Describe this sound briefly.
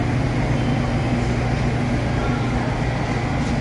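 Railway station platform ambience: a steady low hum with an even background rumble.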